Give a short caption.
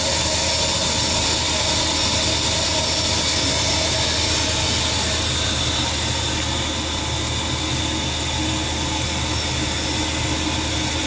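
Hurco five-axis CNC machining centre running a program, a long-reach tool milling a light chamfer in an Inconel block.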